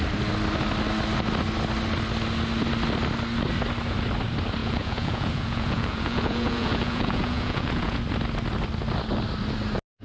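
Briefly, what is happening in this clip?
Wind buffeting the microphone of a motorcycle-mounted camera over the steady hum of a Benelli TRK 502X's parallel-twin engine cruising at highway speed, its note rising slightly a few times.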